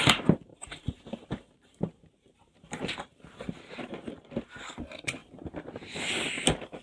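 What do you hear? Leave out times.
Cardboard box being handled and opened on a table: scattered light knocks and taps.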